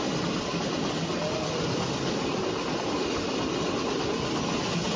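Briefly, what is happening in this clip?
Vélorail's steel wheels rolling steadily along the rails, a continuous rolling noise echoing inside a railway tunnel.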